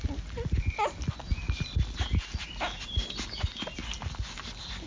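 Nursing 18-day-old Rottweiler puppies giving short high squeaks and thin whines as they jostle at the teats, over soft low thumps, the loudest about two seconds in.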